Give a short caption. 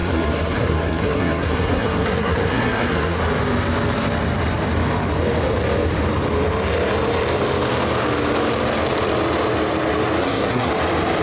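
A pack of dirt-track race cars running at speed around the oval, a loud continuous engine drone whose pitch rises and falls as the cars go through the turns and down the straight.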